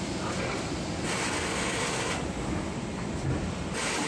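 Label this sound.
compressed air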